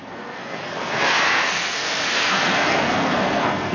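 F/A-18 jet engines at high power on a carrier flight deck: the roar builds over the first second, then holds as a steady, loud jet noise.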